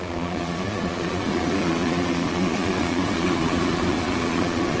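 Twin-fan ceiling exhaust vent fan running steadily: a rush of moving air with a low hum, growing a little louder over the first two seconds.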